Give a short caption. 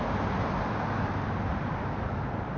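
Road traffic.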